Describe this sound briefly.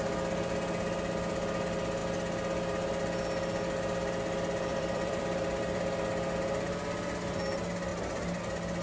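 Large mobile crane's diesel engine running with a steady hum.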